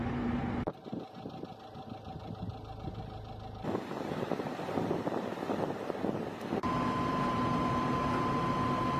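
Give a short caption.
Heavy construction machinery engines running steadily.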